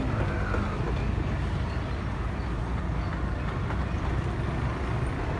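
Steady low rumble of road traffic, with trucks and cars passing.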